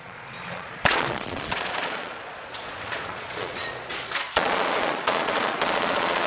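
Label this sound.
gunfire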